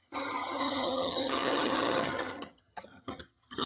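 Metal-cutting band saw running for about two and a half seconds as its blade finishes a cut through a round steel tube, then dying away. A few sharp metallic knocks follow near the end as the cut tube is handled.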